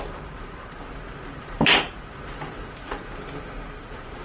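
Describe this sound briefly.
Mosaic tile sheets clinking and knocking as they are handled and set into thinset mortar, with a few sharp clicks, brief scrapes, and quieter handling between them.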